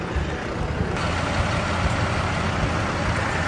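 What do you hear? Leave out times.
Steady rumble of an idling vehicle engine, with no distinct knocks or other separate sounds.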